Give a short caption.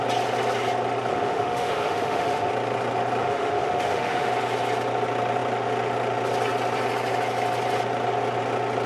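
Central Machinery benchtop belt sander running steadily with a constant motor hum. Several times there is a short spell of sanding noise as the rounded end of a CPVC pipe cap is pressed to the moving belt and ground flat.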